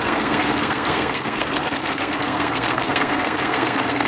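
Thickened butter-and-broth pan sauce with veal cutlets bubbling and sizzling at a steady simmer in a frying pan, a continuous crackle of bursting bubbles, with a steady low hum underneath.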